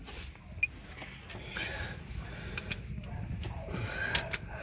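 A few light, scattered clicks of a ratchet extension and spark plug socket being fitted and worked by hand onto a spark plug, the loudest near the end.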